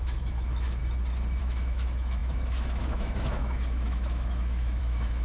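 Steady low drone of a 1952 Chevrolet one-ton truck's straight-six engine running, with road noise, heard from inside the cab as the truck rolls along.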